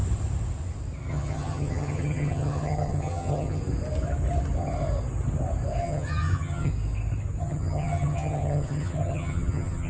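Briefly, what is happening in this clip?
Wind rumbling on the microphone with birds calling over it.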